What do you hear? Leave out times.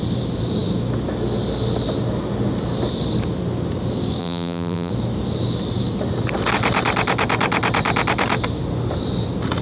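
Camera shutters firing in rapid continuous bursts.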